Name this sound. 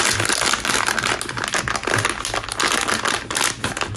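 plastic bag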